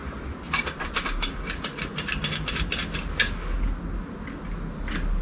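A quick, irregular run of small metallic clicks from a small tool or metal part being worked in gloved hands, with a few more clicks near the end.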